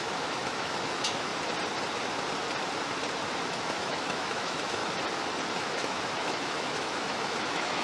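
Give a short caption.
Steady rain falling, an even, unbroken hiss with no let-up.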